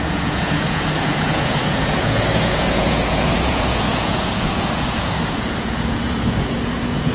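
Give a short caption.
Tram running along street track.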